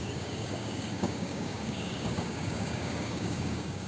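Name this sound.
street traffic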